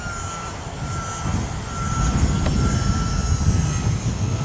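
Parkzone Typhoon 2 3D RC airplane's electric motor and propeller whining steadily in flight, the pitch wavering slightly. Under it runs a low, uneven rumble that swells from about two seconds in.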